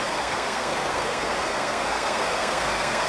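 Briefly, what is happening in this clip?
Steady rain falling on a wet asphalt street and grass, an even hiss.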